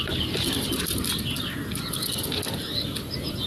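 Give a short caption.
Wet mud and a fine-meshed fishing net being handled, with scattered small squelches, drips and clicks as small fish are picked out of the net by hand.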